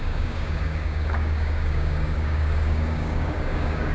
Ruìpíng Rd, Pingxi District, New Taipei City - Through the town's streets